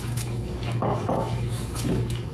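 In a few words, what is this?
spice grinder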